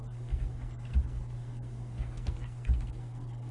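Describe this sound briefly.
Typing on a computer keyboard: irregular keystrokes coming in small clusters, over a steady low hum.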